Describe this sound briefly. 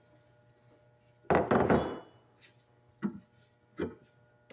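Scrap copper pipe and brass fittings being handled and knocked about on a work surface.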